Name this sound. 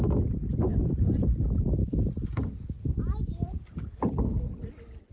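canoe paddling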